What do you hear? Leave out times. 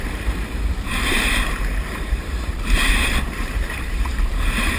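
Stand-up paddle strokes.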